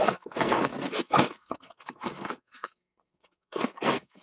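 Stand Tall insert being pushed down into a fabric Large Utility Tote: irregular rustling, scraping and crinkling of fabric and stiff panels. The sounds come thickest in the first second and a half, pause for about a second, then return briefly near the end.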